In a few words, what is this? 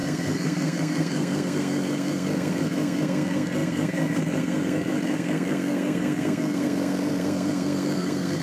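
motorcycle exhaust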